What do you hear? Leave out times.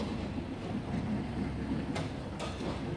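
A State Railway of Thailand diesel railcar train pulls slowly into the platform. Its engine rumbles low and grows louder as it comes alongside.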